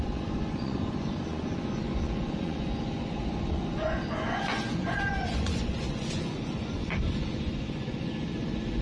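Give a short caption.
A rooster crowing.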